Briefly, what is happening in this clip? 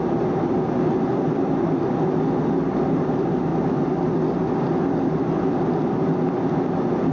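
Steady cabin noise of a jet airliner flying above the clouds: engine and airflow noise heard from a window seat, even throughout.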